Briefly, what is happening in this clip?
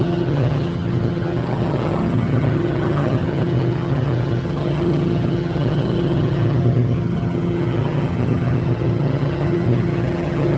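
2018 Scag V-Ride II stand-on zero-turn mower running steadily while cutting grass, its engine and deck holding one even pitch throughout.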